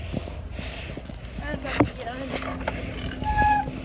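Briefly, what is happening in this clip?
Phone camera being handled and passed from hand to hand: a faint steady hum for most of the time.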